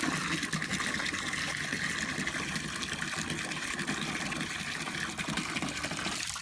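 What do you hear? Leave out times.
Water gushing steadily from a garden hose, splashing into a plastic water tub.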